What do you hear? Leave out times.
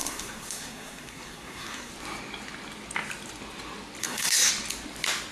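Snow crab legs being eaten close to the microphone: shells cracking between teeth and wet chewing and sucking, in scattered sharp cracks.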